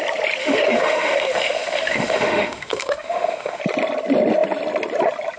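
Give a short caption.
Water sloshing and gurgling as heard underwater through a camera's microphone, muffled, with a few sharp clicks.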